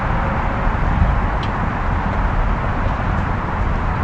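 Steady outdoor background noise: a low, uneven rumble with a faint hiss over it and no distinct event.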